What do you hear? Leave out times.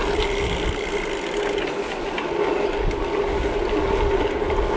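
A bicycle rolling along, heard from the rider's own bike.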